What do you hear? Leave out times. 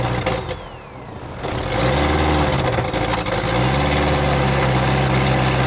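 Light airplane's piston engine starting after years of storage.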